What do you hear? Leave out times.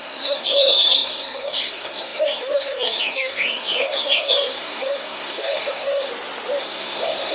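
Wild birds singing outdoors.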